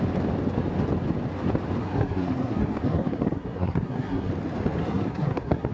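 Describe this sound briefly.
A vehicle driving over beach sand: steady engine and tyre noise with wind buffeting the microphone.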